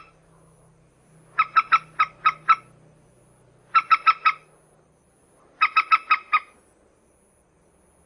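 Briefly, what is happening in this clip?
Common moorhen calling.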